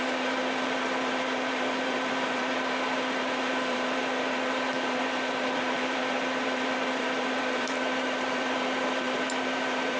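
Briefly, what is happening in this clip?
Electric fan running steadily: an even hum with a low tone and a few fainter higher tones over a whooshing air noise. A couple of faint ticks are heard over it.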